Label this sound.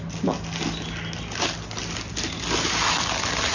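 plastic wrap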